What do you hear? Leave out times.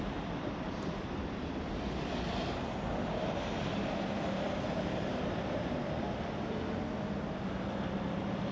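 Steady highway traffic noise from an interstate.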